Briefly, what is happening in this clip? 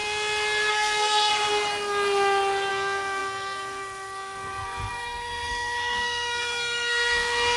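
A small electric flying wing's motor and propeller whining in flight.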